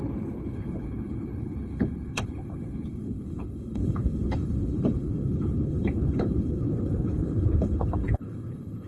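Low, steady rumble of wind on the microphone aboard a small boat, with scattered light clicks and knocks. The rumble cuts off suddenly near the end.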